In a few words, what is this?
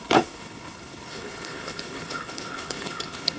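knife chopping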